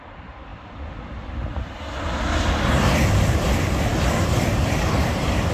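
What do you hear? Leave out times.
Eurostar Class 374 (e320) high-speed train passing at over 170 mph.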